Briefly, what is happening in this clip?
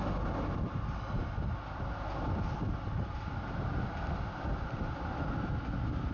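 Melbourne Z-class tram running along its tracks: a steady rumble of wheels on rails that turns rougher.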